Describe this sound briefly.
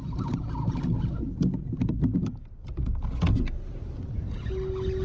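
Kayak paddle strokes dipping and splashing over a steady low rumble.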